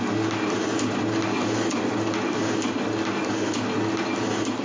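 Flat-belt Mars Hercules lathe running, with a spinning fluted cutter milling a metal block. Short high-pitched squeaks from the cut come and go about twice a second over the steady hum of the drive.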